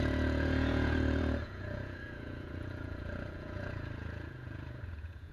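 ATV engine revved high for a little under two seconds, as the rider warns he may splash mud, then dropping to a lower, uneven run as the quad moves off.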